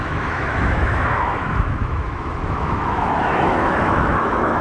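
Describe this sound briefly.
A car passing close by.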